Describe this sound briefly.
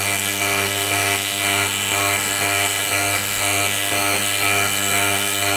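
AC TIG welding arc on 6061 aluminum, buzzing steadily at the 100 Hz AC frequency.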